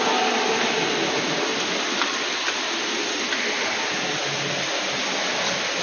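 Steady rush of flowing water, with a few faint clicks.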